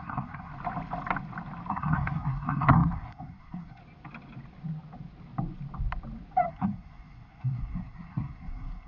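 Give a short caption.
Water splashing and rushing along the hull of an outrigger canoe being paddled, with irregular louder splashes from paddle strokes.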